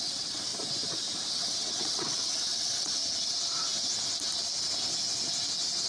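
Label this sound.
insects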